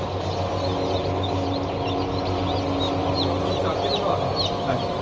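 Many newly hatched chicks peeping in stacked hatcher baskets: a scatter of short, high cheeps that overlap throughout, over a steady low machine hum.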